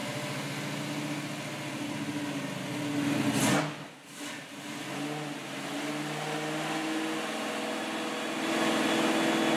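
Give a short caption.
Freshly rebuilt small-block Chevy V8 with Holley Sniper fuel injection running just after its first start-up.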